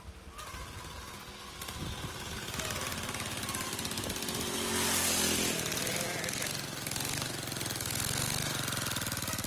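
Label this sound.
engine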